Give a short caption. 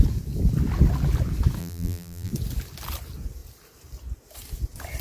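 Water sloshing and splashing around a person wading in shallow water among dry reeds, with scattered crackles of reed stalks being handled.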